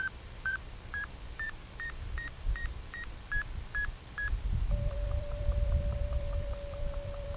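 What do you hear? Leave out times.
Variometer tones from an RC glider's telemetry.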